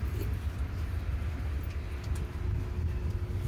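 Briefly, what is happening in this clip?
A fluctuating low rumble with faint, indistinct murmuring voices.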